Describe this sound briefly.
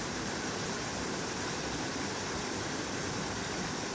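Mountain stream rushing steadily down a run of small cascades over rocks: a constant, even rush of falling water.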